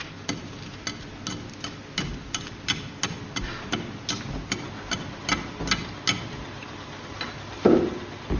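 Sharp, quiet ticking clicks, about three a second, that stop briefly near the end, with one dull low thump about seven and a half seconds in.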